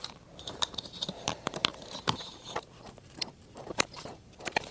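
Scattered light clicks, taps and rustles of close handling as a half-face respirator is fitted over the head and a small glue bottle is picked up and worked in the hands.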